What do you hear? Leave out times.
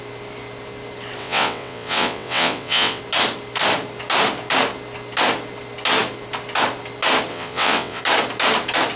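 A loop of stiff wire knocked and flicked against something hard by a baby's hand.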